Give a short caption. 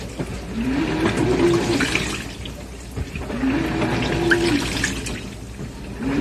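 Top-load washing machine agitating a full load of laundry in water.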